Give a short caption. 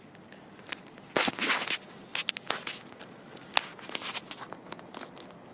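A cat eating wet food off a crumpled paper tissue.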